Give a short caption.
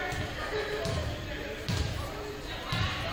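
A ball bouncing repeatedly on a hardwood gym floor.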